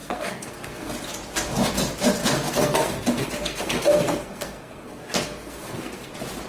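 Box cutter blade slitting packing tape on a cardboard shipping box: a run of scratching and scraping as the blade drags through tape and cardboard, loudest about four seconds in, followed by a sharp click a second later.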